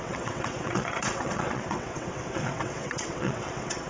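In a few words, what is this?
electrical coupler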